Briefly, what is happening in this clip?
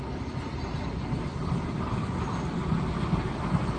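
Tsugaru Railway stove train pulling into the station behind its diesel locomotive.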